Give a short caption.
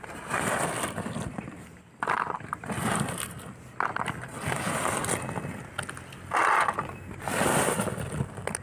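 Dried ber (jujube) fruits clattering and rustling against plastic toy dump trucks as they are handled and loaded.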